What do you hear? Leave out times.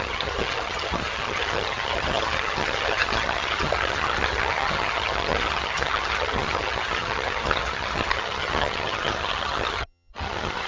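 Shallow burn (stream) rushing steadily over stones.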